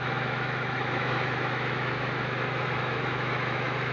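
KD 820 Pro mini rice mill running steadily: a constant low machine hum with the hiss of milled rice pouring out onto its separator screen.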